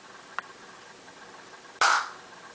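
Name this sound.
hand claps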